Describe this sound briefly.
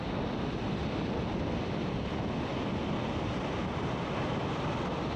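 Ocean surf breaking on a sandy beach: a continuous rushing of waves at a nearly even level, with wind noise on the microphone.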